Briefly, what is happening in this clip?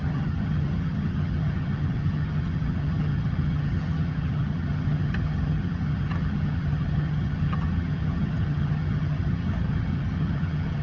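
Steady low rumble with an airy rush inside the cabin of a Boeing 787-8 airliner, with a few faint clicks.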